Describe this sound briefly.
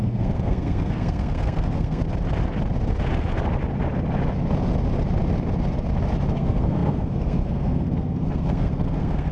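Touring motorcycle riding in city traffic, heard from a camera on its fairing: a steady engine note with road and wind noise.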